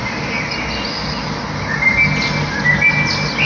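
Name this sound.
bird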